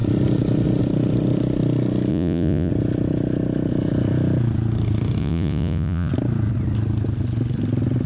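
Small single-cylinder four-stroke pit bike engines running steadily at riding speed, the SSR 125 under the rider the nearest. About halfway through the engine note drops as the throttle is eased off and the bikes slow down.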